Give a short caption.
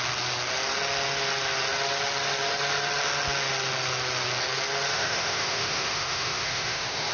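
Angle grinder with a wire wheel brushing red-hot forged steel, running continuously: a steady scratchy hiss of the wire bristles on the metal over the motor whine, which wavers up and down in pitch as it works.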